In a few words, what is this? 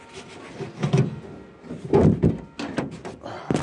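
car hood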